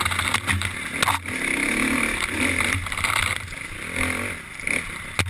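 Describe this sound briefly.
KTM 350 XC-F dirt bike's four-stroke single-cylinder engine revving up and down under hard riding, with frequent sharp knocks and rattles as the bike bounces over rough trail.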